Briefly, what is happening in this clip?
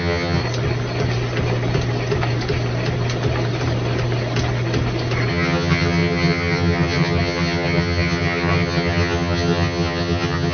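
Old drill press running steadily as a countersink bit cuts slowly into a metal rail.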